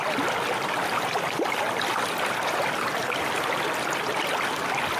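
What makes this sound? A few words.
water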